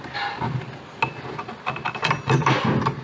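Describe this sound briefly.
Irregular metal clicks and knocks as a hex key is fitted into the blade arbor bolt of a Total cordless circular saw and worked, the saw being handled.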